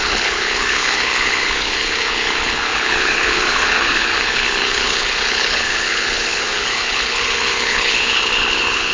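Cordless electric pet clippers running with a steady buzz while trimming a small dog's fur. A higher whine grows stronger in the last few seconds.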